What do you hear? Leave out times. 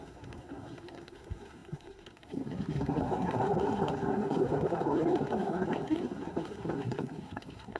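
Scuba diver breathing through a regulator underwater.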